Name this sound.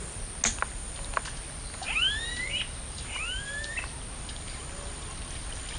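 bird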